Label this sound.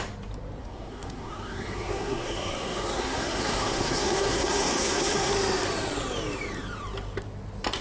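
stand mixer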